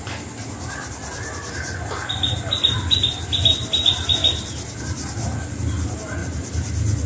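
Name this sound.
chirping animal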